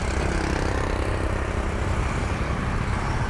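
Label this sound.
motorcycle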